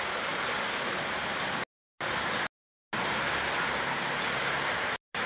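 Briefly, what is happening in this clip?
Ice karts running on an ice rink.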